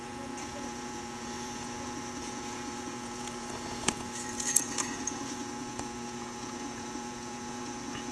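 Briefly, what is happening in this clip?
Steady electrical hum made of several constant tones over a faint hiss.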